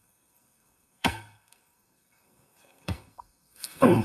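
Three sharp chopping strikes on wood: a loud one about a second in, then two more near the end.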